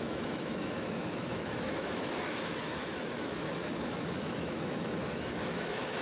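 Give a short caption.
The 5.4-litre Triton V8 of a 2003 Ford Expedition running steadily, with a faint whine that rises and falls now and then.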